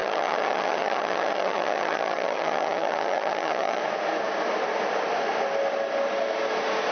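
Passenger coaches hauled by an SJ Rc6 electric locomotive rolling slowly past: a steady noise of wheels on rail. A thin, steady tone comes in about two-thirds of the way through.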